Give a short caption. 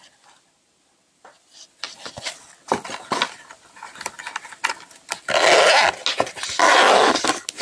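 Zipper of a fabric-covered hard clamshell glasses case being worked by hand.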